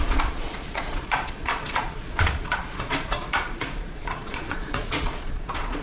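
Irregular light clicks and clatter, several a second, over a low hum.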